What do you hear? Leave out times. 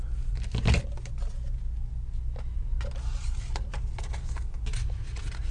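Scissors cutting paper in a run of separate snips, with paper rustling and being handled between the cuts.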